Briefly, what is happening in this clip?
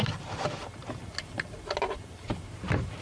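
Irregular clicks and knocks.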